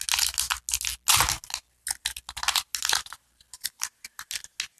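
Close-up handling noise: irregular crinkles, rustles and small clicks as hands unwind a coiled pair of white wired earphones, loudest about a second in.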